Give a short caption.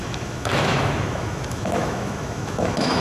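Basketball bouncing on a hardwood gym floor.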